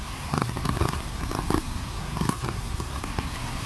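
A 17-year-old tabby cat purring faintly while being stroked, the purr coming in short rapid-pulsed groups that swell and fade with each breath.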